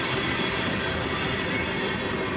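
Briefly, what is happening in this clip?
A freight train's cars (covered hoppers, boxcars and autoracks) rolling past, steel wheels clattering over the rail joints with a thin wheel squeal.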